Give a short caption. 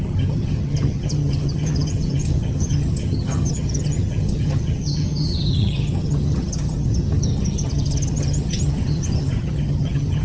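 Birds chirping and calling over a steady low outdoor rumble.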